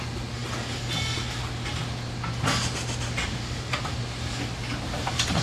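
Steady low machine hum, with a few scattered knocks and one louder clatter near the end.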